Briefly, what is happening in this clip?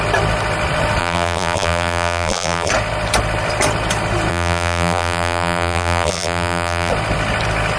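Several sharp metallic clanks and knocks as steel towing-dolly parts are handled and set down, over the steady hum of an idling vehicle engine.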